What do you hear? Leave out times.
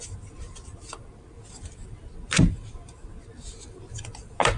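Trading cards being flipped through by hand, giving soft repeated card clicks and rustles.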